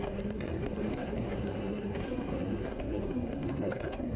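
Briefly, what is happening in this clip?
B&M inverted roller coaster train at full speed: a loud, steady rush of wind and the wheels rumbling along the steel track.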